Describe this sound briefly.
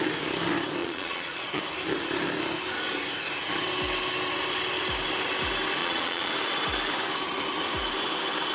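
Miyako electric hand mixer running steadily, its beaters whipping thick egg-and-sugar cake batter in a bowl as melted margarine is mixed in.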